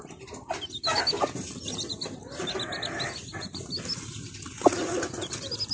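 Chicks peeping in quick runs of short, high notes as they tuck under a brooding hen, with an occasional low cluck from the hen.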